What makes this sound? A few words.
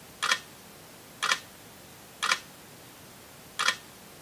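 ticking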